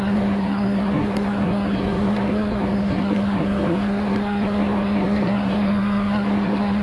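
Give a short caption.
An AT-6 Texan's Pratt & Whitney R-1340 nine-cylinder radial engine at takeoff power, heard from inside the cockpit: a loud, steady drone through the takeoff roll and climb-out.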